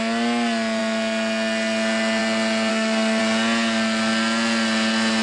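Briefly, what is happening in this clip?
The ducted-fan propulsion of a V-Bat 3.0 RC tail-sitter drone buzzing steadily as it hovers. Its pitch wavers slightly now and then as it holds position in gusty wind.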